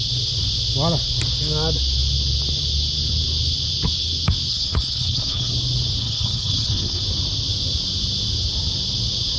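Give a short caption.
Steady high-pitched insect chorus droning without a break.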